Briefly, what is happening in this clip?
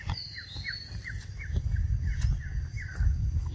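Birds calling again and again with short, falling chirps, over a faint steady high-pitched whine.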